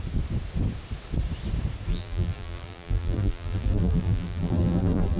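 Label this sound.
wind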